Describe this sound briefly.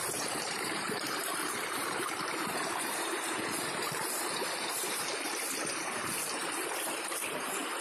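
Water trickling steadily, a small stream of water running into a pond.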